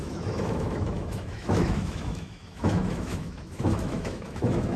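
Four heavy thuds, roughly a second apart, over a steady rumble, as a cable car cabin clanks through its station.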